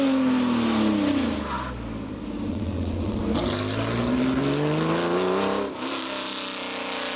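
Classic Porsche 911 rally car's air-cooled flat-six engine at full stage pace: the revs fall as it slows into a bend, then climb hard as it accelerates out, with one upshift near the end. A sudden hiss joins in about three seconds in and lasts two or three seconds.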